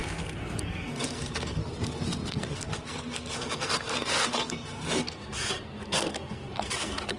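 Small knife cutting through the packing tape and cardboard of a shipping box, then the cardboard flaps being torn and pulled open by hand: irregular scraping, rubbing and tearing crackles.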